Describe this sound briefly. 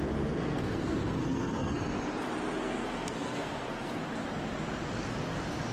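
Steady wash of city traffic noise.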